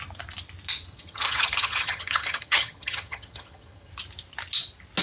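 Packaging crinkling while parts are handled, with a few sharp clicks and knocks in between.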